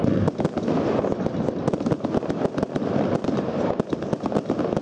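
Dynasty 'The Cube' consumer fireworks cake firing shot after shot: a dense, irregular stream of launch thumps and bangs from shells bursting overhead.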